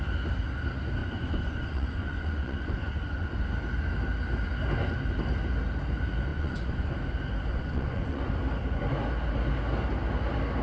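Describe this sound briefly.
Running noise of a Tokyo Waterfront Area Rapid Transit 70-000 series electric train cruising at speed, heard from the driver's cab: a steady low rumble of wheels on rail.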